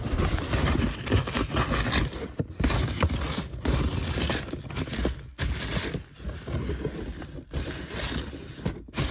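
A hand rummaging through loose polystyrene foam packing beads in a cardboard box: a dense, continuous rustle of beads shifting and rubbing against each other and the cardboard, broken by a few brief pauses.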